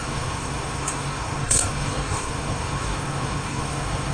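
A single sharp computer-keyboard keystroke a little before halfway, with a fainter tap shortly before it, over a steady electrical hum and faint high tone from the recording. The keystroke enters a typed terminal command.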